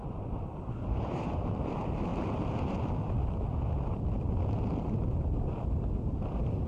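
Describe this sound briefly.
Wind rushing over the helmet camera's microphone while riding downhill, mixed with the steady scrape and hiss of a snowboard sliding over packed snow.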